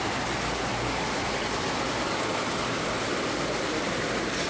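Shallow river rushing steadily over rocks.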